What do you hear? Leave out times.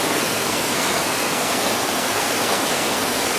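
Heavy downpour and a flash-flooded stream of muddy water rushing down a narrow channel, a steady, even wash of water noise.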